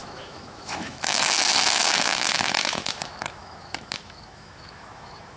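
Homemade crackling ball, six jumbo crackling-ball charges wrapped together, going off: a loud, dense burst of rapid crackling about a second in that lasts under two seconds, then a few scattered cracks trailing off.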